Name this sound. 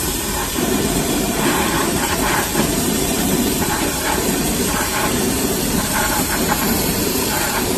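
torch flame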